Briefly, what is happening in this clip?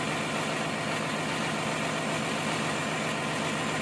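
Yanmar diesel generator engine running steadily at constant speed, a loud, unchanging drone.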